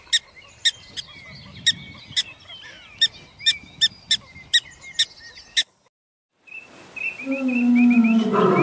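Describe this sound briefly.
A run of animal calls in separate clips.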